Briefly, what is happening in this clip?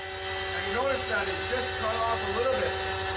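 Jointer planer running with no board in the cut yet: a steady motor and cutterhead hum holding several fixed tones.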